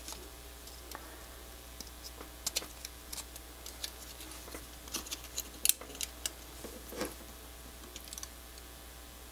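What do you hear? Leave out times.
Scattered small clicks and light scrapes of a hobby knife's flat metal blade against a plastic N scale locomotive shell, as the side railing's pins are pried out of the body, over a steady low hum.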